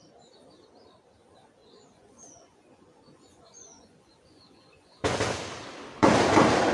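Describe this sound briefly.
Birds chirping faintly in the bush.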